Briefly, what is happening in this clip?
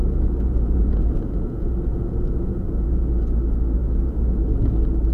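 Subaru Legacy rally car driving slowly, heard from inside the cabin: a steady low boxer-engine drone with road noise.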